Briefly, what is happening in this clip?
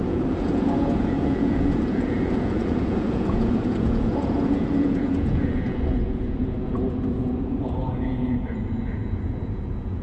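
Steady low road and engine rumble inside a Mercedes-Benz car's cabin as it drives slowly along a city street.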